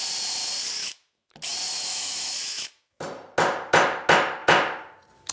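Cordless drill running in two short spells, pre-drilling pilot holes in a wooden box joint, then a hammer driving a 1-inch wrought iron nail with about six quick blows.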